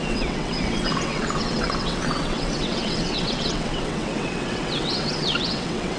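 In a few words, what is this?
turkey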